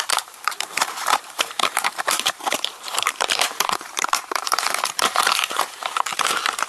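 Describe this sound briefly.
Toy packaging being opened by hand.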